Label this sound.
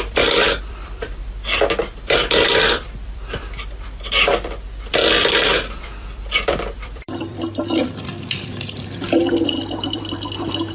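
water tap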